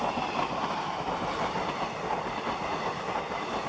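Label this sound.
train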